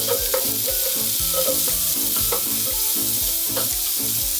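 Red onion, frozen corn and ginger sizzling on high heat in a frying pan while a wooden spoon stirs them, with a steady hiss and short scrapes and taps of the spoon against the pan.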